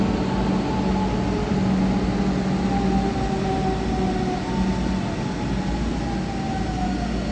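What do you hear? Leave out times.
Electric train in a station: a whine from its drive that slowly falls in pitch as it slows, over a steady low hum.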